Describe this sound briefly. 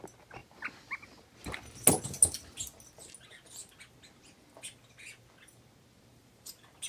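Small dog playing with a toy: scattered light clicks and scuffles.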